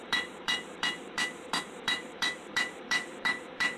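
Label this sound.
hammer on anvil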